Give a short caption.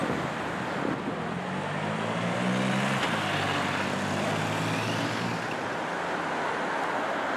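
Steady city street traffic noise.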